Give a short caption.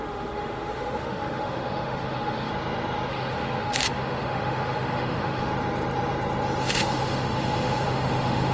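GE diesel locomotives at the head of an approaching CN freight train running, a steady engine drone that grows louder as the train nears.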